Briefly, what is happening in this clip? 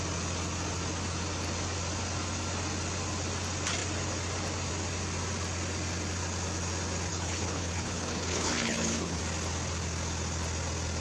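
Heavy diesel engine running steadily with a deep, low drone.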